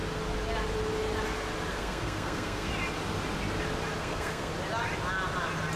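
Steady low rumble and hum inside a KTM ETS electric train carriage, with a faint steady tone in it. Faint voices come in near the end.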